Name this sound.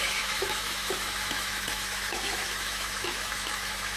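frying food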